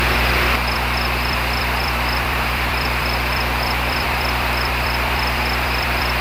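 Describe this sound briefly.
Low background of steady electrical hum and hiss from a nest camera's microphone.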